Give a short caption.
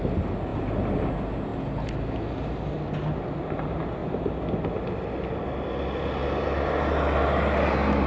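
Electric gantry crane running as it carries a steel coil.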